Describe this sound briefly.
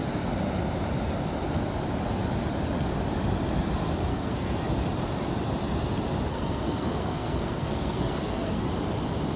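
Steady rush of water spilling over a wide, low stone weir into a lake.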